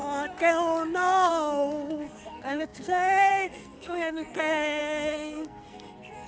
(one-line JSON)
{"title": "de Mayo, Centro histórico de Puebla, Puebla, Pue., Mexique - Puebla - 5 de Mayo", "date": "2019-09-19 14:40:00", "description": "Puebla (Mexique)\nQuelques minutes avec Clara \"Street Artist\" de Puebla", "latitude": "19.05", "longitude": "-98.20", "altitude": "2154", "timezone": "America/Mexico_City"}